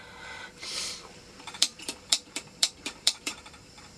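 A tearful sniff and shaky breathing. About halfway through comes a run of about eight sharp clicks, roughly four a second, from the piezo igniter of a small portable gas burner being clicked to light it.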